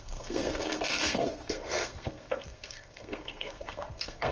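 Biting into and chewing corn on the cob: crisp crunches of kernels and wet mouth sounds, busiest in the first two seconds, with a sharp click about four and a half seconds in.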